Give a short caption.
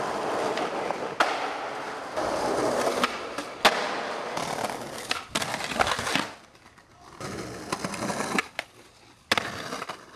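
Skateboard rolling, a steady noise of the wheels on the ground with sharp clacks of the board striking down now and then.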